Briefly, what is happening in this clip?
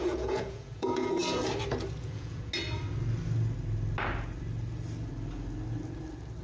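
Metal slotted spatula clanking and scraping against an aluminium cooking pot while tomatoes and green chillies are stirred into fried onions.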